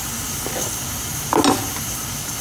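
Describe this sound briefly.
A steel ladle stirring a thick yogurt curry in a clay pot, with scattered scrapes and knocks of the ladle against the pot.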